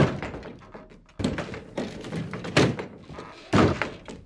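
Four heavy thuds, roughly a second apart, each dying away quickly.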